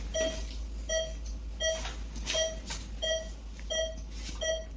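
Patient monitor's pulse-oximeter beep: a short mid-pitched tone repeating evenly about every 0.7 seconds, keeping time with a pulse of about 85 beats a minute. A faint rustle sounds once or twice between the beeps.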